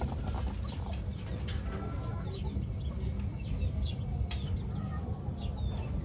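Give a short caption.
Chickens clucking and giving short high chirps in and around a pen, over a steady low rumble.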